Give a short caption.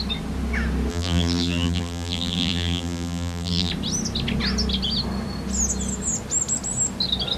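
European robin singing.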